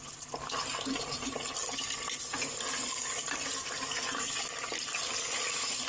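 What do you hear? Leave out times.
Raw mutton pieces sizzling in hot oil with fried onions in a pressure cooker pot as they go in to be browned, a steady hiss with crackles.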